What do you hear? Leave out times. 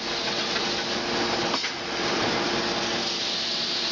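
Aluminum extrusion press running.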